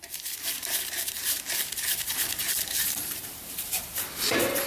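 Rubber fuel hose being worked and pulled off its fitting by hand: scattered small clicks and rustling handling noises, with one louder, briefly pitched sound about four and a half seconds in.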